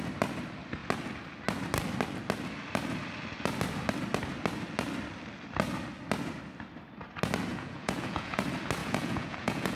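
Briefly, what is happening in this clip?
Aerial fireworks shells bursting in a rapid barrage.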